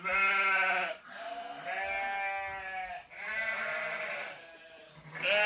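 Sheep bleating: four long calls one after another, the first and last the loudest, the last cut off suddenly.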